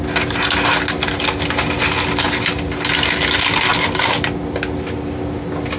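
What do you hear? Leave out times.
Freezer paper and clear plastic mold liner being crinkled and crumpled by hand.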